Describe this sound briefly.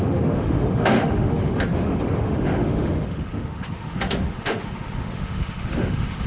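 13 HP Honda engine of a band sawmill running, with scattered sharp clicks and knocks.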